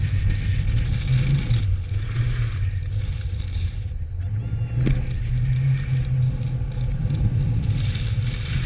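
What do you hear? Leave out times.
Wind buffeting a handheld action camera's microphone while skiing, mixed with skis scraping and hissing over packed snow.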